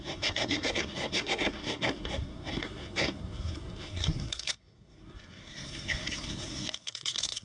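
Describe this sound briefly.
Thin cord rubbing and rasping against a dead wooden pole as it is wrapped and pulled tight around it, in quick repeated strokes.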